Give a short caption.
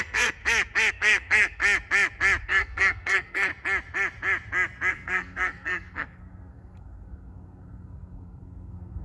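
A live decoy hen duck gives one quack.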